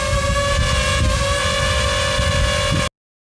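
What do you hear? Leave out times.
DJI FPV drone hovering low, its propellers giving a steady multi-toned whine.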